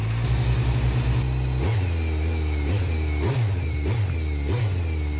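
Motorcycle engine idling through an aftermarket Akrapovič carbon-fibre slip-on silencer, with five quick throttle blips about two to five seconds in.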